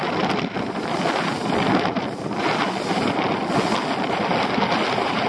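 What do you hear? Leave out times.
Wind buffeting the microphone over choppy sea water splashing against the hull of a small open boat under way; a steady noise throughout.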